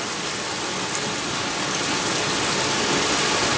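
Bananas frying in butter oil on a hot flat-top griddle: a steady sizzling hiss.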